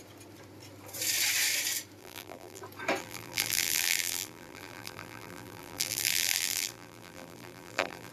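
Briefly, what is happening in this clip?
Automatic namkeen pouch packing machine running over a steady low hum.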